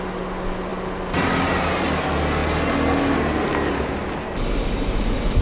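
Jeep Wrangler engine running as it drives off on a paved road. A little over two-thirds of the way in, the sound changes abruptly to engine and road rumble heard from inside the cabin, heavier in the low end.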